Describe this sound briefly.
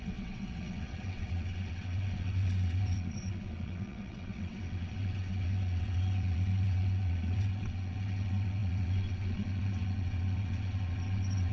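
Race car engine running at a fairly steady pitch, heard from inside the cockpit.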